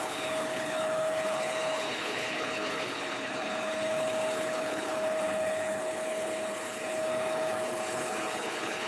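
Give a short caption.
Shark Navigator NV201 upright vacuum cleaner running on carpet.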